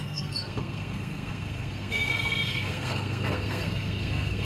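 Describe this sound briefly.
Double-die paper plate making machine running, with a steady low motor hum.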